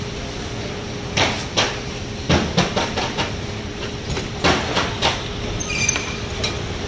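Scattered knocks and clacks of fruit-prep work: a knife and fruit against a plastic cutting board and steel trays, a few irregular sharp hits over a steady background hum.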